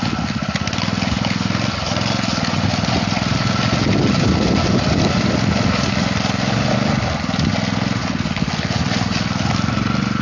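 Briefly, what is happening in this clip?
Walk-behind concrete power trowel's small gasoline engine running steadily at working speed as its rotating blades finish a freshly poured concrete slab.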